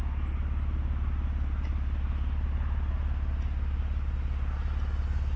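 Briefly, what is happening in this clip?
Motor vehicle engine idling with a steady low hum.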